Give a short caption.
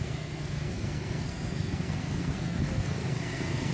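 A steady low engine hum that slowly grows louder.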